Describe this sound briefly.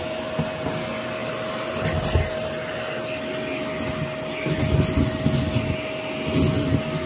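Vacuum cleaner running steadily with a constant motor whine as its wand sucks torn wallpaper scraps off a carpet.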